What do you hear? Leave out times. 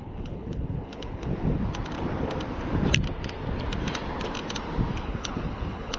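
Steady wind rumble on the microphone and tyre-on-road noise from a road bicycle being ridden, with scattered light ticks.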